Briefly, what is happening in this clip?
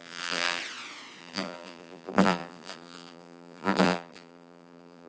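A spatula knocking and scraping on a griddle amid kitchen containers clattering.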